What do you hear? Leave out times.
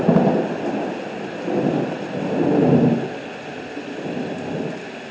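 Thunder from a lightning strike.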